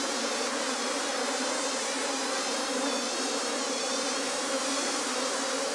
SBG, Apiculturat - Enjambre en acción
Apertura de una de las colmenas. El enjambre sale con rapidez, alertado por tan repentina visita.
St Bartomeu del Grau, Spain, 4 August 2011, 17:45